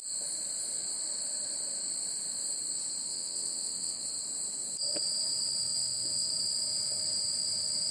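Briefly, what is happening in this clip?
A steady, high-pitched chorus of summer insects in tall grass.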